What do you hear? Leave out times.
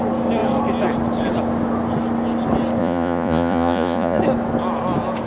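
Steady low engine hum.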